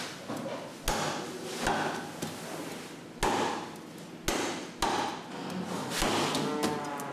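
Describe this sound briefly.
Heavy Chinese cleaver chopping a large grouper's head and bony frame into pieces on a thick wooden chopping block.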